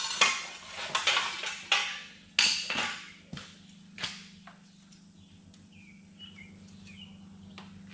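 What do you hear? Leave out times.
Metal radiator brackets being handled.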